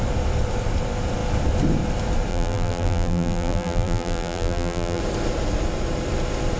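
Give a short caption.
Cabin noise on the upper deck of a Volvo B5LH hybrid double-decker bus under way.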